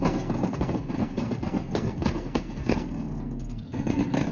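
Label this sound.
truck engine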